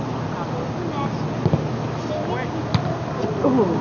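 Two sharp thuds of a soccer ball being kicked, the first and louder one just under two seconds in, the second about a second later, with distant shouts of players in the background.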